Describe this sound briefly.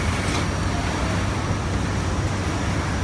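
Steady low background rumble.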